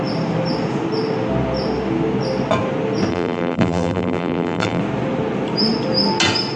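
Rhythmic high-pitched insect chirping, about three short chirps a second, with a few sharp clicks, the loudest near the end.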